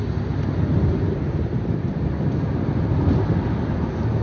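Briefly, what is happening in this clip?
Steady road and engine rumble heard inside the cabin of a car cruising on a highway, with faint voices now and then.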